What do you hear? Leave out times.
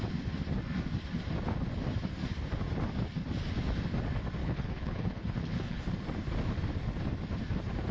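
Intercity passenger train running steadily at speed, heard through an open coach window: continuous wheel-on-rail rolling noise mixed with wind rushing past the microphone.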